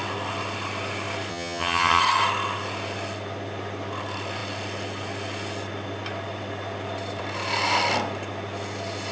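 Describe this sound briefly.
A wood lathe runs with a steady low hum while a hand-held turning tool cuts into the spinning wooden spindle, making scraping, rasping cuts. The cuts come in several short bursts.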